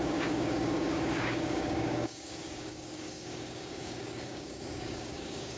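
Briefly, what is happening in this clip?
Compressed-air paint spray gun hissing as it sprays clear coat, over the steady hum of an air compressor motor.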